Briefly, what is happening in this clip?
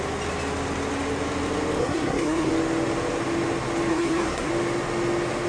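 Mercedes-Benz O305 bus's 200 hp OM407 diesel engine and W3D 080R three-speed automatic transmission heard from inside the cabin, pulling away and accelerating.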